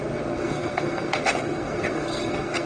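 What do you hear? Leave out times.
A few sharp clicks from the buttons of a Kill A Watt EZ plug-in power meter being pressed, over a faint steady electrical hum.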